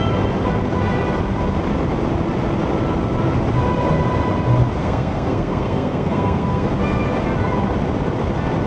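Motorcycle riding at steady cruising speed on a paved road: steady rush of wind over the mounted camera's microphone, with engine and tyre noise underneath.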